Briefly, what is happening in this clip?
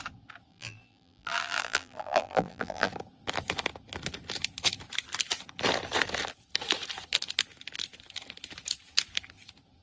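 Clear plastic packets of cat treats crinkling as they are handled with tongs, and dry cat kibble rattling as it is scooped and tipped into a glass bowl. It comes as a run of separate clicks and short rustles with brief pauses between them.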